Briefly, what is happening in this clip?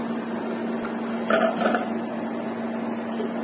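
Hollow plastic rings of a toddler's ring-stacking toy knocking and clacking as they are picked up and dropped onto the toy's cone.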